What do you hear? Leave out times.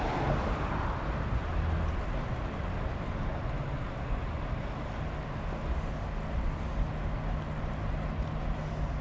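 Steady road traffic from a busy multi-lane road alongside, heard from a moving bicycle.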